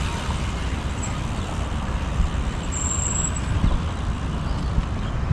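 Steady low rumble of wind buffeting the microphone, with a brief high-pitched tone about two and a half seconds in.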